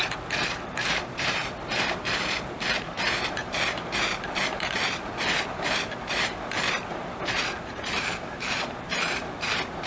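Aerosol can of polyurethane spray in use, a string of short, even strokes of hiss and rattle, about three a second.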